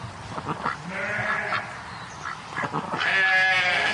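Animal calls: a short call about a second in, then a louder call lasting about a second near the end, with a few clicks before them.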